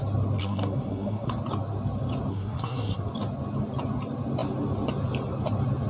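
Close-up eating sounds: a person chewing with small, irregular wet mouth clicks and smacks over a low steady hum, with a brief hiss about two and a half seconds in.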